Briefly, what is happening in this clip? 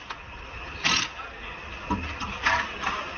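Bursts from an air-powered wrench on the front suspension bolts.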